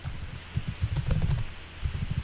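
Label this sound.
keyboard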